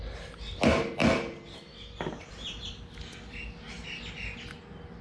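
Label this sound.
hammer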